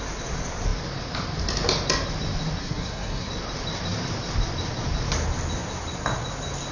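Raw chicken being cut and handled on a wooden chopping block: a few light knocks and clicks over a steady low background hum with a faint high whine.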